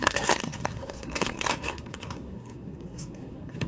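Foil Pokémon booster-pack wrapper being torn open and crinkled in dense crackling bursts for about two seconds, then quieter with a couple of light clicks as the cards are handled.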